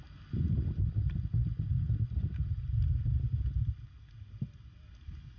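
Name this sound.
underwater water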